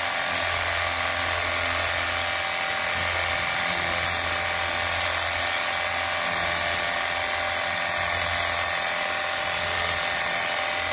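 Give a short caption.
Cordless battery-powered pressure washer running: the small electric pump motor gives a steady whine with a hiss over it, unchanging in level.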